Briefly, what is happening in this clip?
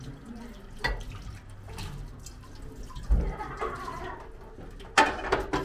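Kitchen tap running water into a stainless-steel sink while a pot and bowl are rinsed, with several sharp knocks and clanks of the dishes against the sink.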